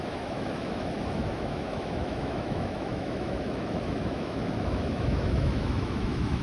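Ocean surf breaking and washing up the beach, with wind buffeting the microphone; the rush swells a little louder about five seconds in.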